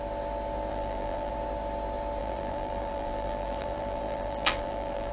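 Unitek Dual Pulse 125 spot-welder power supply humming steadily with several tones. A switch clicks a little over a second before the end, then a louder click as the power switch is pressed, and the hum falls in pitch and fades as the unit winds down.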